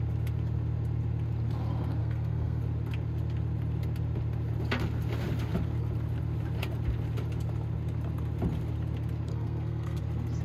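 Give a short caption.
Pakmor rear-loader garbage truck running steadily with a low engine hum, while bins and bags knock and bang now and then as they are tipped into the hopper.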